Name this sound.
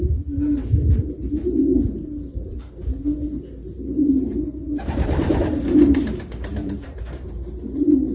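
pigeon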